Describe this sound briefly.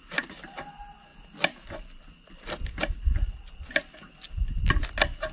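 Knife shredding a head of cabbage: a run of irregular crisp cuts and knocks.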